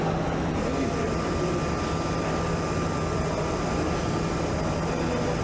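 Steady factory machinery noise from an automated assembly station, with a constant low hum and a faint high whine that sets in about half a second in.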